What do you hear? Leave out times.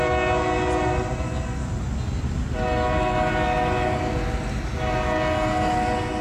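Diesel locomotive's multi-chime air horn sounding a chord of several notes in three long blasts.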